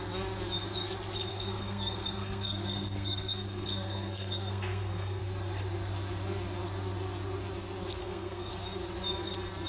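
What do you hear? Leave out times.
Bumblebees buzzing as they crawl and take off at the entrance of a commercial bumblebee hive, a low drone that rises and falls.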